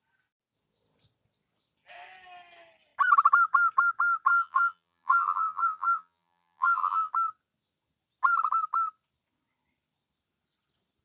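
Zebra dove (perkutut) singing its lure call for rival doves: four runs of rapid, short, downward-curving cooing notes, the first run the longest at about eight notes, the later ones three to five notes each, with short pauses between. A brief lower, rougher sound comes just before the first run.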